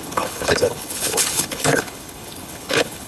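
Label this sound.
handling noise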